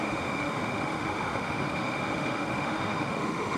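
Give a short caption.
Propane torch (Bernzomatic TS8000) burning steadily, heating a bent silverware piece to flow silver solder.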